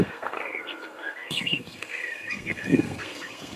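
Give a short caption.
Small birds chirping and whistling.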